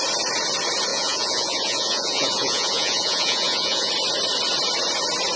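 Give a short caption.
Cylindrical fountain firework spraying a column of sparks with a steady, even hiss.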